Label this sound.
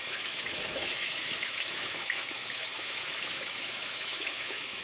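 water tap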